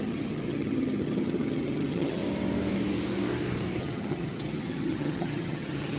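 A small engine running steadily, its pitch wavering a little.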